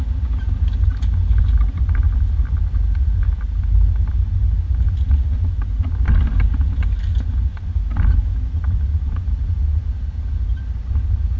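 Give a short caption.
A 1991 Isuzu Trooper driving along a dirt two-track, a steady low rumble of engine and tyres with occasional knocks and rattles as it goes over bumps.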